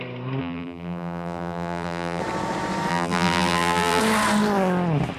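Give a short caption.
Rally cars on a gravel stage, a Citroën C4 WRC among them, passing at speed one after another. The engines rev up and drop through gear changes, and the pitch falls as each car goes by, over the noise of tyres on gravel.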